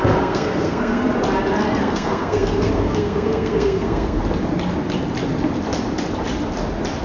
mannheim main station, pedestrian underpass
recorded june 28th, 2008, around 10 p. m.
project: "hasenbrot - a private sound diary"
Mannheim, Germany